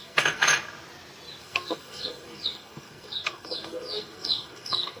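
Two sharp knocks of a spatula against the aluminium pressure cooker as the ground masala paste goes in. They are followed by stirring in the pot with a run of short, high chirps, about two to three a second.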